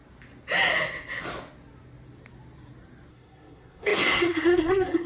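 A woman crying on cue: a sharp sobbing gasp about half a second in, then a longer sob with her voice in it near the end.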